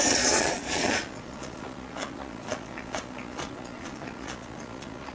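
A mouthful of Chapagetti black-bean noodles slurped loudly for about a second, then close-up chewing with small wet clicks and smacks.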